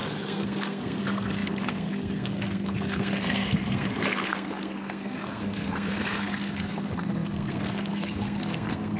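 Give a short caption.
Wind on the microphone and choppy lake water lapping at the shore, over a steady low hum.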